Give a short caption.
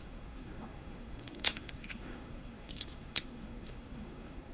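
Scattered light clicks and clacks of boiled cockle shells and a metal spoon as the cockles are twisted open and shelled.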